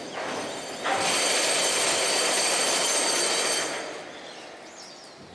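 Empty Taki 1000 tank wagons rolling past on the rails. From about half a second in, a loud, steady, high-pitched wheel squeal rings for some three seconds as the wagons take the turnout into the siding. It then dies away to a quieter rolling of wheels.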